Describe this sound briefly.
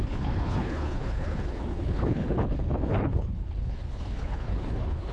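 Wind buffeting the microphone on a small boat at sea, in uneven gusts, over the wash of choppy waves against the hull.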